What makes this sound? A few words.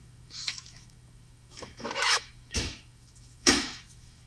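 CPU socket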